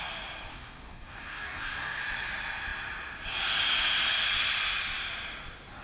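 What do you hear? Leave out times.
Ujjayi yoga breathing.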